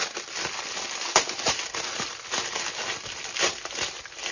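Small plastic bags of diamond painting drills crinkling as they are handled, with several sharper crackles among a steady rustle.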